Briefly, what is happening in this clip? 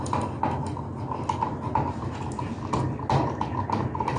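Irregular small clicks and taps of a screwdriver and fingers working the mounting screws of a duplex wall receptacle as it is fastened into its electrical box.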